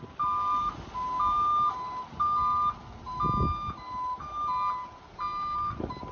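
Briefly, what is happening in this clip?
New Way Sidewinder garbage truck on a Peterbilt chassis reversing.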